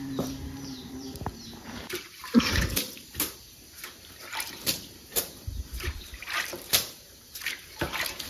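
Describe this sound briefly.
Trowel working wet cement mortar.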